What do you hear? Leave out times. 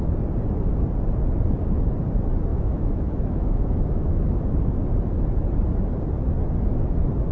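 Brown noise: a steady, unchanging deep hiss, heaviest in the low rumble and thinning out toward the highs.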